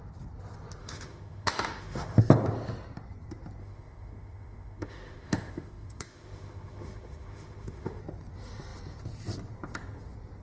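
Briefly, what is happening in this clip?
Screwdriver being worked on an angle grinder's housing to take it apart. Scattered small clicks, scrapes and knocks of the tool and parts.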